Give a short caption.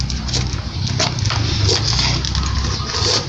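Dog chewing and tearing at an instant-noodle cup on a tile floor: irregular crunching and crackling.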